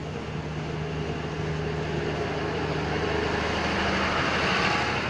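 Special express passenger train of stainless-steel coaches rolling past along the platform, over a steady low hum. The running noise swells as the last car goes by about four and a half seconds in, then starts to fade as the train moves off.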